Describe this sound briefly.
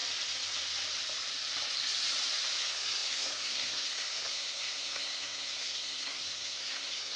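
Fish pieces frying in hot oil in a steel kadhai, a steady sizzle that jumps louder several times as more pieces are slid into the oil.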